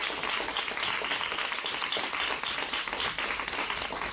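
Audience applauding: many people clapping densely and steadily.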